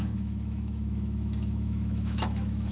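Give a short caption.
Car engine running steadily as the car pushes through dense brush, heard from inside the cabin.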